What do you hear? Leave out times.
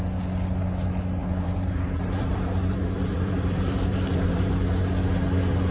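Steady low drone of engine and road noise inside a moving car's cabin.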